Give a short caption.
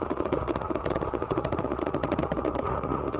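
Motorcycle engine running steadily while riding along a road at speed, with wind rushing over the microphone.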